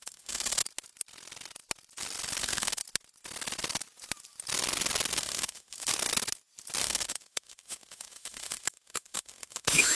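Metal bench plane taking repeated strokes along the edge of a wooden strip: a series of swishing shaving strokes, each under a second, with short pauses between. Near the end a benchtop thickness planer comes in much louder, with a steady whine.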